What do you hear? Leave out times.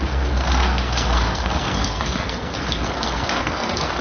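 Steady rain pattering.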